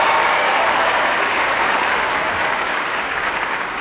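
Studio audience applauding, the clapping slowly dying down.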